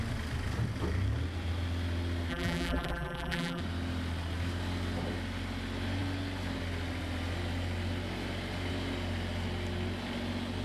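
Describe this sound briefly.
JCB 403 compact articulated loader's diesel engine running steadily at low speed as the machine moves along, its pitch shifting slightly now and then.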